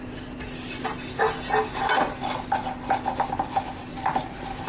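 Silicone pastry brush spreading oil around the inside of an aluminium cake pan, greasing it: scattered brush strokes and light scrapes and knocks as the pan is turned by hand, over a faint steady hum.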